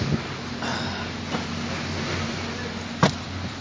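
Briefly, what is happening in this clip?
Keys jingling, with clicks and knocks from handling around a truck cab door, over a steady low hum.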